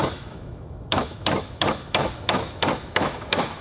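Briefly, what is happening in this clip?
Claw hammer nailing pallet boards together: a handful of sharp blows.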